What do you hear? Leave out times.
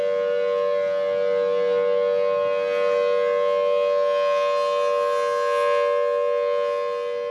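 Federal Signal Thunderbolt 1000BT outdoor warning siren sounding its steady alert, a loud held chord of several tones that does not rise or fall in pitch.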